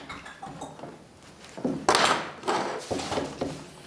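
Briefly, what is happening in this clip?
A rag rubbing over a metal flange bearing housing and small tools being handled on a wooden workbench: irregular scuffs and rustles.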